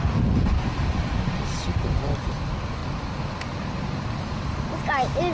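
Steady low outdoor rumble with a few faint clicks, swelling briefly just under half a second in; a child's voice comes in near the end.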